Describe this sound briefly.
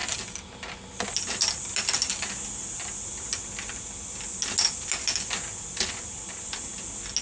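K'nex ball machine running.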